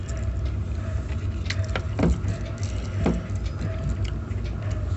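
A steel serving spoon moving through chicken curry in a steel bowl, with two light clinks of spoon on bowl about a second apart, over a steady low hum.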